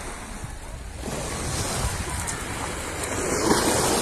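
Sea surf washing over a pebble beach, swelling to its loudest about three and a half seconds in, with wind rumbling on the microphone.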